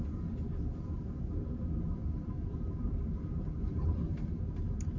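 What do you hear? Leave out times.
Running noise inside an Alstom Coradia Lirex X61 electric multiple unit travelling at speed.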